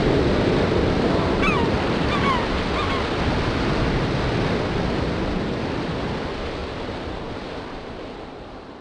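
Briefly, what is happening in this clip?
Steady rushing noise like surf on a shore.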